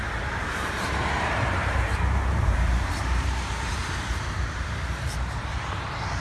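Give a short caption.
Road traffic passing a car lot: a steady low rumble and tyre hiss.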